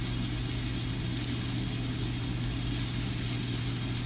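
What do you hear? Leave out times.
Water hissing from a garden-hose spray nozzle into a cast iron disco wok over a propane burner, which runs steadily underneath.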